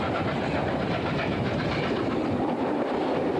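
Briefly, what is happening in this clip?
Steam-hauled train heard from a carriage window: the steady running noise of wheels on rail, with the NSW 3801 steam locomotive working ahead as the train climbs a grade.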